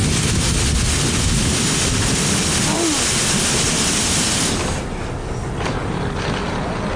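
Loud steady hiss of compressed air venting from a stopped NJ Transit commuter train's air system, cutting off abruptly about four and a half seconds in.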